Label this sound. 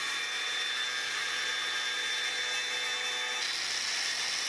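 angle grinder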